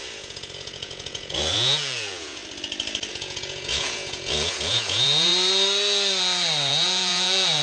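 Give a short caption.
Stihl MS261 C-M two-stroke chainsaw.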